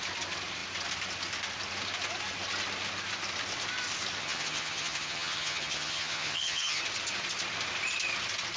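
Miniature railway train running: the steady rumble and frequent clicking of the open carriages' wheels on the track, with a low hum from the locomotive's engine.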